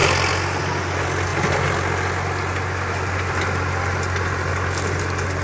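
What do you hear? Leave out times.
Sonalika DI-740 III tractor's diesel engine running steadily under load while pulling a double-blade rotavator through dry soil.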